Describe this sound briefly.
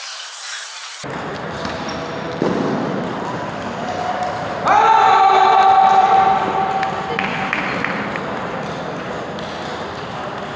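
Sports hall ambience between table tennis points: scattered background voices echoing in the large hall, with a few light ball taps.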